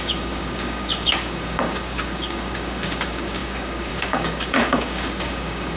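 Chicks peeping faintly, a few short high peeps, with several sharp clinks and knocks against a plastic tub, the loudest about a quarter of the way in and again about three quarters through. The sound cuts off just before the end.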